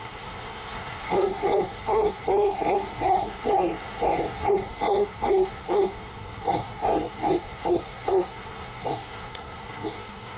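Mantled howler monkey calling: a rapid series of short calls, about three a second, starting about a second in, then a few spaced-out calls before they stop.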